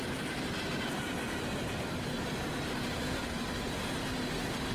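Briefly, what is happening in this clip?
Freight train of coal cars rolling past at speed. Steel wheels on rail make a loud, steady rush and clatter, with faint high squealing tones over it.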